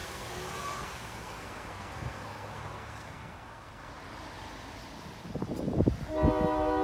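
Low rumble of road traffic passing close by, then a few low thumps. Near the end, the air horn of an EMD MP15AC switcher locomotive starts a long, steady chord-like blast as it approaches a level crossing.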